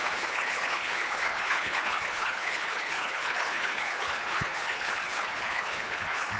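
An auditorium audience applauding steadily, a dense patter of many hands clapping in thanks to a speaker.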